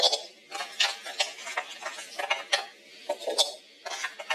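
Cardboard jigsaw puzzle pieces clicking and tapping against one another and the board as a handful is dropped and spread out: an irregular run of small sharp clicks, several a second.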